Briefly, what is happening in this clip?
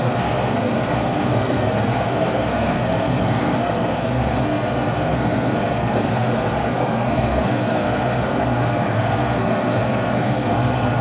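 Pressurized kerosene (Primus-type) stove burning at full flame: a loud, steady rushing noise of the vaporized fuel jetting through the burner, unbroken and unchanging.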